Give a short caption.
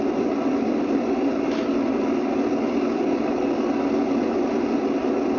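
Small foundry furnace firing at full heat, a constant steady rushing noise, while aluminum strips melt in its crucible.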